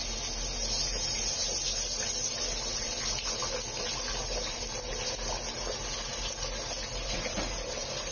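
Beaten eggs sizzling loudly as they hit hot oil in an aluminium wok, a steady, high hiss that starts suddenly as the egg is poured in. The wok holds plenty of oil.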